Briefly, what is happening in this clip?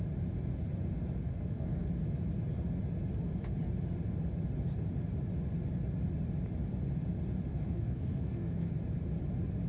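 Cabin noise inside a Boeing 777-300ER during its climb after takeoff: a steady, loud, deep rumble of airflow and the GE90 turbofan engines, heard from a window seat.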